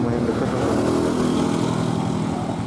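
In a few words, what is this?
vehicle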